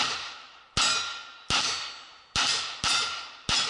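A string of six pistol shots fired at steel plates, each sharp crack followed by the ring of the struck steel fading over most of a second. The shots come at an uneven pace, about half a second to just under a second apart.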